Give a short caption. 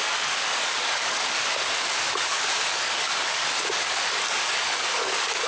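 Steady faint background hiss with a few soft ticks.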